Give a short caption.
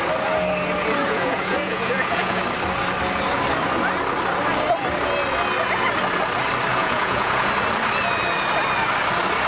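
Fire truck engine running in a steady low hum as the truck passes slowly at close range, under continuous crowd chatter.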